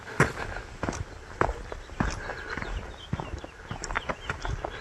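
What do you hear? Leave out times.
Footsteps of one person walking on a dry dirt and gravel track, a faint crunch at a steady walking pace.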